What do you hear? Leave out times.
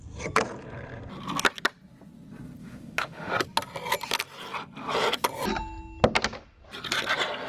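Fingerboards skated on a wooden ramp: the small wheels roll and scrape across the plywood, broken by several sharp clacks as the boards pop and land.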